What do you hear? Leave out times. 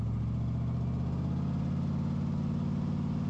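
Square-body pickup plow truck's engine running under load while plowing snow.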